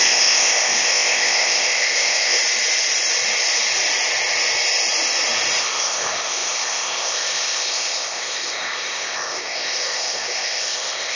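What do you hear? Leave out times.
UH-60 Black Hawk helicopter's turboshaft engines and rotor running steadily on the ground, a loud, even rush of turbine and blade noise.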